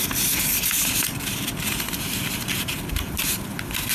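A sheet of thin coloured paper being folded and handled by hand: crisp rustling with several sharp crackles of the paper.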